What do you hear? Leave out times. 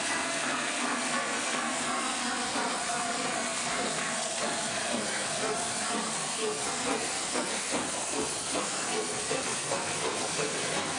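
LNER A4 Pacific No. 60009's three-cylinder steam engine starting away with its train: steady steam hiss and fast exhaust beats as the engine passes.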